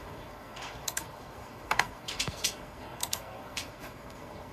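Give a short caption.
Irregular clicking of a computer mouse and keyboard as the software is operated.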